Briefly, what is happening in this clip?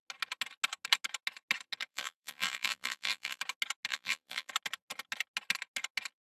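Keyboard typing.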